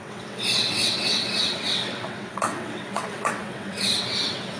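Three sharp computer-mouse clicks in the middle, between two spells of a bird's rapid high chirping: a longer spell near the start and a short one near the end.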